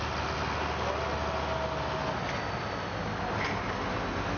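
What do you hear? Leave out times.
John Deere 4020 tractor's six-cylinder engine running steadily, its speed stepping up and down a few times.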